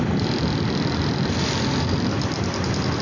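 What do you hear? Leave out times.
Dense street traffic.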